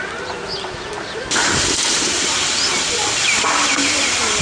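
Small birds chirping over rural background ambience. About a second in, a steady hiss starts behind a run of short, repeated chirps, with a couple of light clicks a little later.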